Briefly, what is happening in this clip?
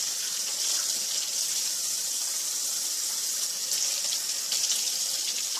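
Kitchen faucet running into a stainless steel sink as raw pork chops are rinsed under the stream, a steady rush of water with small splashes.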